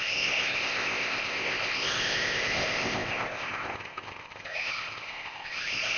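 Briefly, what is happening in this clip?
Turnigy RC stadium truck's motor and gears whining, with tyre noise over coarse tarmac, the whine rising in pitch several times.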